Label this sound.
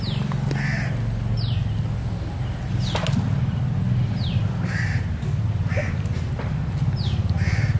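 crow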